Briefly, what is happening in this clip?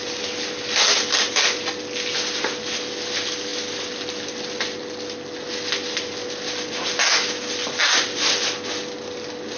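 Hands handling small items on a wooden table.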